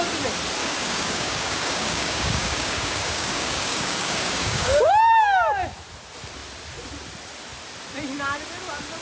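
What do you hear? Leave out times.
Steady rushing roar of the Agaya Gangai waterfall in heavy flow.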